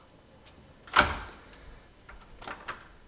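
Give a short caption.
Hotel room door handle and lock being worked without the door opening.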